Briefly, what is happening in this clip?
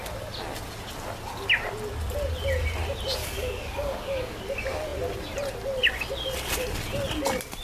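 Birds calling.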